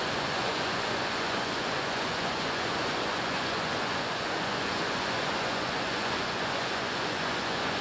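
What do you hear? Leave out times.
Rushing water: a steady, unbroken rush of fast-flowing or falling water that holds an even level throughout.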